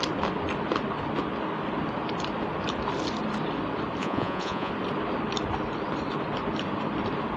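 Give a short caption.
Close-miked chewing and mouth sounds of a person eating rice and curry by hand, with many small wet clicks scattered throughout. Fingers mixing soft rice on a plate, over a steady background hiss.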